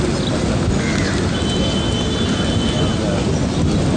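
Outdoor wind rumbling on the microphone, with two dull thumps of footballers' feet on grass, about a second in and near the end.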